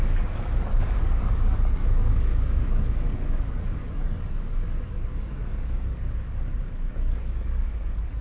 Corso Roma, Serra De Conti AN, Italia - the stroller and the truck
Ambience of the street, a stroller coming form distance and a truck passing very noisy and loud.
(Binaural: Dpa4060 into Shure FP24 into Sony PCM-D100)